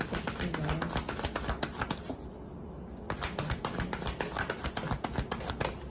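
A deck of tarot cards being shuffled by hand: a rapid run of clicks as the cards flick together, with a pause of about a second near the middle before it resumes.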